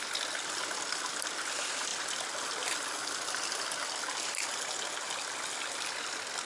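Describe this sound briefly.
Shallow stream water running and trickling over rock.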